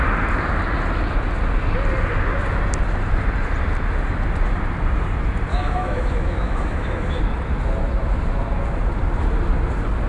Huangpu District, Shanghai - Walking on the road
Walking on the road, Traffic Sound, Binaural recording, Zoom H6+ Soundman OKM II
Huangpu, Shanghai, China, 26 November 2013, 15:40